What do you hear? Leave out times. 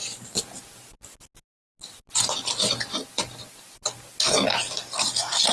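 Webbing strap and padded kidney pad being handled and threaded through the metal bars of an ALICE pack frame: faint, scattered rustling and scraping in short bursts.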